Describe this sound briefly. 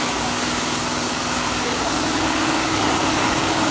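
Compressed air hissing steadily from a handheld air blow gun.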